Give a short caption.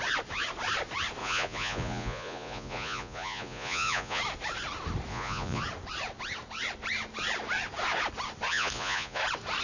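Foam applicator pad rubbed back and forth over a vinyl convertible top, working in a dressing gel.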